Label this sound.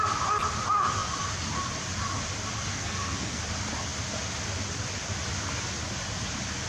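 bird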